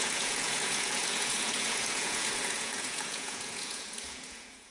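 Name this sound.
applause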